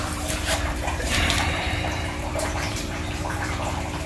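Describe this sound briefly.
Water from a garden hose running and splashing into a shallow concrete tank, with dripping, as the salt is rinsed off hatched brine shrimp in a hand net. A steady low hum runs underneath.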